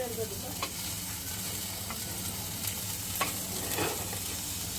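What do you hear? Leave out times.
Small fish dry-frying in a nonstick pan without oil, sizzling steadily, while a metal spatula scrapes and taps the pan as the fish are turned.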